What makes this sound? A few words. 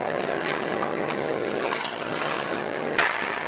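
wooden poles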